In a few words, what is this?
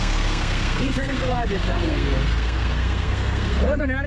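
tractor engine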